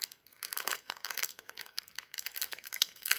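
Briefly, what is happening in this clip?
Small snack wrapper crinkling and tearing as a chocolate caramel cup is unwrapped by hand.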